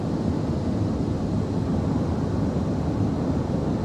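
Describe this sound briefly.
Automatic car wash heard from inside the car's cabin: a steady rush of machinery and water.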